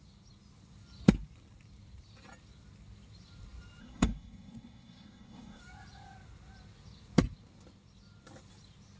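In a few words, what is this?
hoe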